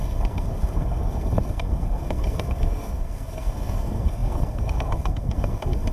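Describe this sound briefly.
Steady wind buffeting on the microphone, a loud low rumble, over the rush of water along a J-35 sailboat's hull under sail.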